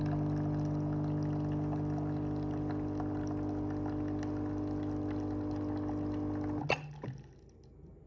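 Schaerer Coffee Club coffee machine running as it dispenses an Americano: a steady pump hum with coffee streaming into a glass. About seven seconds in it stops with a sharp click, leaving only a few drips from the spout.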